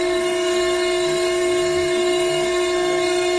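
Strand break-test machine running with a steady, loud, pitched whine as it pulls a strand assembly under rising load.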